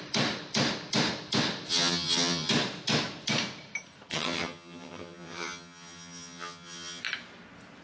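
Steel hammer striking the grain tank auger's bearing and shaft in a combine, a steady run of about ten blows, two and a half a second, for about four seconds. Two more blows follow, then a few lighter metal clinks near the end, as the bearing is worked loose for replacement.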